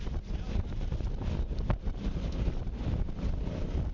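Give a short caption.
Wind buffeting the microphone over the steady drone of a boat's engine under way.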